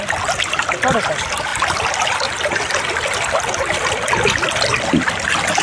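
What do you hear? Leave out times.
Steady moving and trickling of shallow river water, with faint voices now and then.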